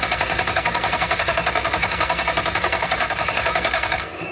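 Starter motor cranking the Ferrari engine without it firing: a fast, even chugging of about ten compression pulses a second that stops abruptly near the end. The engine is being turned over with the fuel pump unplugged to build and check oil pressure after the oil pressure sensor's loose plug terminal was crimped tight.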